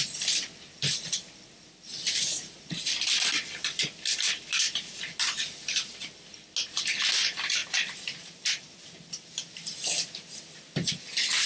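A sheet of origami paper being folded and creased by hand: faint, irregular rustles and crinkles, with a sharper crackle about halfway through and a couple of soft thuds later on.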